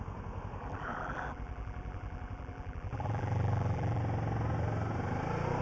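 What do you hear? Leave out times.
Kawasaki motorcycle engine idling with a low, even pulse.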